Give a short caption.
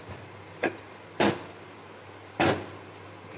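Wooden rolling pin knocking against a stainless-steel worktop while rolling out a thin dough wrapper: a few sharp clacks.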